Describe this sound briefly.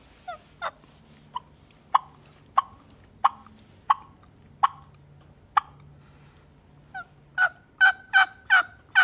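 Wild turkey hen sounds on a diaphragm mouth call.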